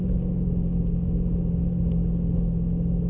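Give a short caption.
The V8 engine of a V8-swapped Mazda Miata driving on the road, heard from inside the cabin over steady road rumble.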